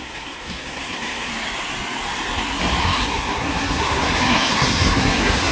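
Outdoor town-street noise: a steady rumble with a hiss over it, growing louder about three seconds in.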